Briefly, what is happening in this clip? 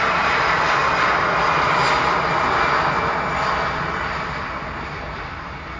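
Aircraft flying past.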